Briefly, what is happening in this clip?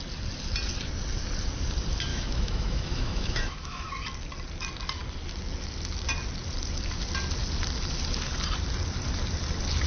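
Salmon fillets sizzling in butter in a cast iron skillet: a steady frying hiss, with a few short clicks of a metal spatula against the pan as the fillets are turned.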